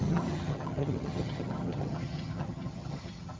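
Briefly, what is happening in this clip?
Ivatt Class 2MT tank steam locomotive running light past at close range: steam exhaust and hissing, with the wheels clicking over rail joints.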